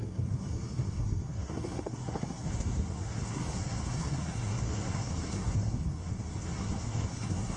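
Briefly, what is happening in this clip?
Helicopter rotor and engine noise, a loud steady rumble and whoosh with no let-up, as heard from aboard during flight.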